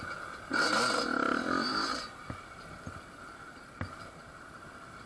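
Yamaha dirt bike engine revving in one loud burst about a second in, then running quieter, with a few sharp knocks from the bike going over the trail.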